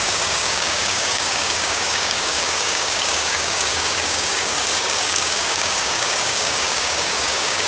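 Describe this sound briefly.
Heavy rain falling on a window: a steady, even hiss with scattered taps of single drops.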